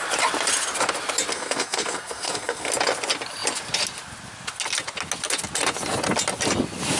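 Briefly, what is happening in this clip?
Runs of quick clicks and rattles with rustling, from hand work taking out the two 10 mm bolts of the 4Runner's lower dash panel.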